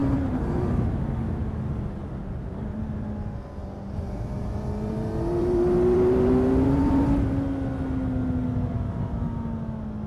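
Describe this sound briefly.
Kawasaki Z900's inline-four engine on the move, its pitch climbing as the throttle is opened and sinking back on the overrun several times.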